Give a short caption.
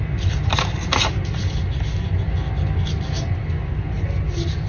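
Paper rustling and crinkling as thin collage paper pieces are handled and smoothed down onto a paper envelope.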